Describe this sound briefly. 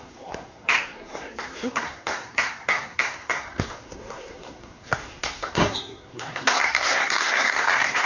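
A celluloid table tennis ball clicking sharply off the bats and the table during serves and a rally, many quick ticks.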